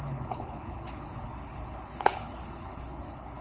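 A few light clicks of a metal fork against a plastic food container and the food in it, the sharpest about halfway through, over a low steady hum.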